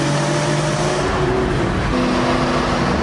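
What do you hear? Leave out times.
Turbocharged BMW E46's straight-six engine heard from inside the cabin, running with a steady drone while driving; its pitch rises slowly.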